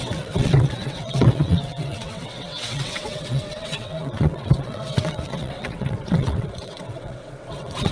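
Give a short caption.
Axial SCX6 1/6-scale RC rock crawler driving over creek-bed stones: irregular knocks and scrapes of the tyres and chassis on rock.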